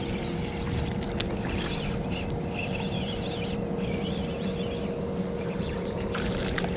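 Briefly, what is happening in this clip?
Steady rumble of the river running below a hydroelectric dam, with a constant hum underneath.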